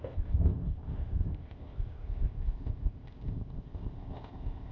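Wind buffeting a GoPro Hero 3's microphone as a cyclocross bike rides fast down a dirt trail, mixed with the rumble of the tyres and scattered rattles over the rough ground.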